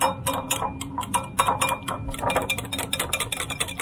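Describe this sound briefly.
Metal wire whisk beating yogurt and egg yolk in a glass bowl.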